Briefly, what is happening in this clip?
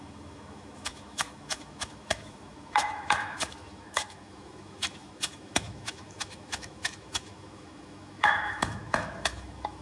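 Pestle pounding shredded chicken and sesame in a mortar for a Lao jaew.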